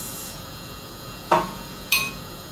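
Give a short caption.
A spoon clinking on cookware while beans are dished up.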